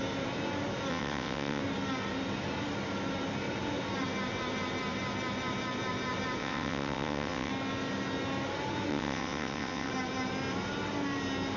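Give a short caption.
Flatbed CNC cutter's router spindle milling 10 mm Poly plag board.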